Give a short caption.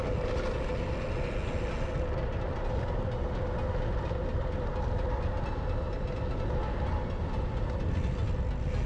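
Wind rushing over the handlebar-mounted microphone and tyre noise from a mountain bike rolling down a steep road.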